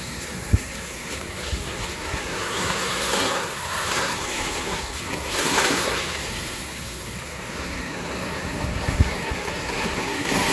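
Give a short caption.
Small sea waves breaking on a beach and washing up the shore.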